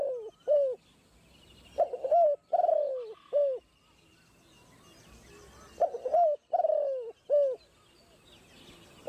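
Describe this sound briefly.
Spotted dove cooing.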